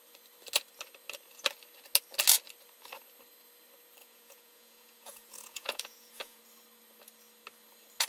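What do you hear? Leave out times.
Metal hand tools, pliers and locking pliers, clinking and clattering as they are picked up, set down and clamped on a workbench.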